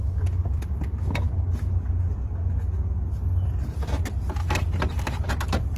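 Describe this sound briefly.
Scattered light clicks and knocks from a removed Chrysler Crossfire climate control unit, its plastic housing and knobs, as it is handled and turned over, over a steady low rumble.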